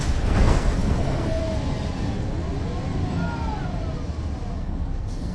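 Cabin sound of a 2009 NABI 40-SFW transit bus, its Caterpillar C13 ACERT diesel engine running with a steady, heavy low rumble. A short burst of noise stands out about half a second in.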